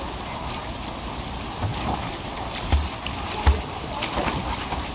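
Water splashing: a fountain jet spraying steadily while a Boston terrier thrashes and splashes in the basin around it. A couple of dull low thumps stand out about two and a half and three and a half seconds in.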